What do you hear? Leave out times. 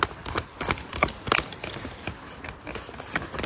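Metal spoon stirring rehydrated lasagna inside a crinkly foil food pouch.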